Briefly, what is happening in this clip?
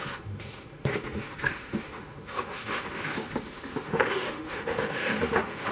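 Snap-off craft knife cutting a slot through a painted watercolour paper page: soft scraping cuts and paper handling.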